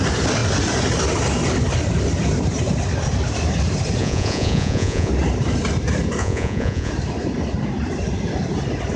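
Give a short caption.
A train of empty coal hopper cars rolling past close by: a loud, steady rumble with the wheels clicking over the rail joints.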